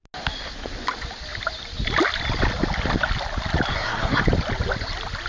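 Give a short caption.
Kayak on the water.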